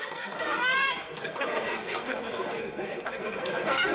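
Indistinct chatter of several people talking over each other, with one voice rising in pitch about a second in.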